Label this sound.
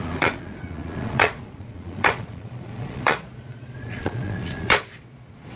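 knife chopping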